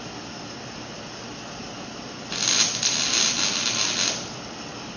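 MIG welding arc crackling on a steel frame for about two seconds, starting about halfway in, over a steady low background hum.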